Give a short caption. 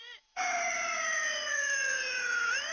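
Held, pitched wailing tones that bend in pitch at their ends.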